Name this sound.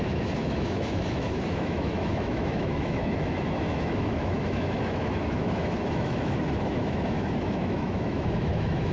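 freight train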